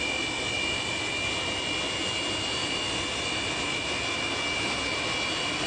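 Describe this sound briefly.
Antonov An-124's four D-18T turbofan engines running at taxi power.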